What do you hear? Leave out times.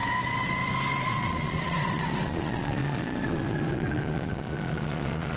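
Fire engine responding.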